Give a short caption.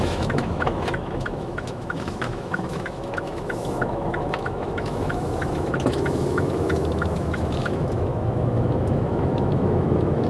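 Car driving, heard from inside the cabin.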